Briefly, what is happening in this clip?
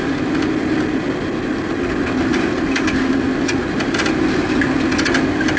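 Race truck engine running at a steady pitch, with frequent sharp rattles and clicks over it.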